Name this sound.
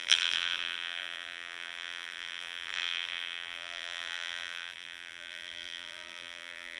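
hockey puck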